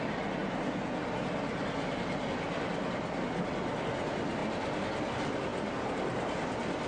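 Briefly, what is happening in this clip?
Class 47 diesel locomotive and its train of coaches passing slowly, wheels running on the rails and the locomotive's Sulzer V12 diesel engine running.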